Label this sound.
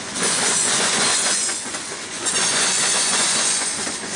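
freight train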